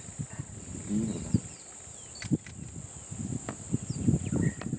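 Steady high-pitched insect drone in dry scrub, with a few faint bird chirps. Irregular low rumbles and a couple of sharp knocks close to the microphone are the loudest sounds.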